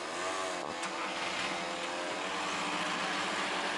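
Level crossing barriers lifting, with a steady motor whine from the barrier mechanism. Road traffic starts to move, with a short rise and fall of engine pitch in the first second as a motorcycle pulls away.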